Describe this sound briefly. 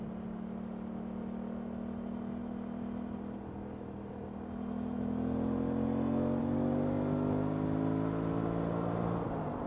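Aprilia Tuono 660's parallel-twin engine heard from the saddle. It runs steadily.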